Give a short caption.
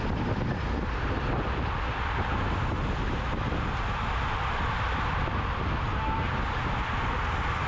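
Wind rushing over the microphone of a camera carried on a road bicycle ridden at speed: a loud, steady roar of wind noise with no pauses.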